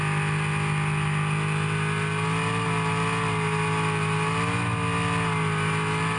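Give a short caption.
Twin-carburettor V8 held at high revs through a burnout, heard from a camera mounted on the car just behind the engine. The pitch stays steady.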